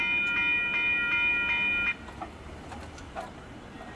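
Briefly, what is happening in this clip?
Railroad crossing bell ringing in rapid, even strikes while the last cars of a Metra bilevel commuter train roll past.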